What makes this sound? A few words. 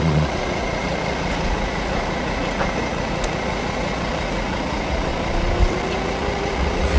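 electric guitar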